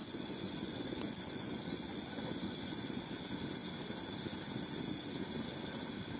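A steady chorus of crickets and other insects, a constant high-pitched drone with several bands of trilling, over a low even noise.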